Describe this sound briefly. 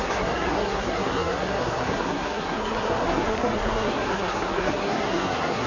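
Subway train running, a steady loud rumble and hum of wheels on track.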